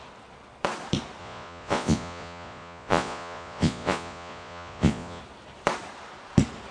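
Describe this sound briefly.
A 19-shot Shogun fireworks multishot cake firing.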